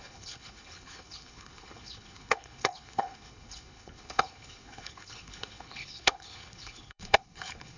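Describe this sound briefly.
Steel cleaver chopping raw eels into chunks on a round wooden chopping board: about nine sharp, unevenly spaced chops.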